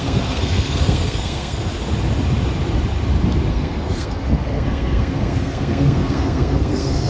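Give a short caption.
Electric multiple-unit train, a Greater Anglia Class 720, alongside the platform, giving a steady rumble with hiss.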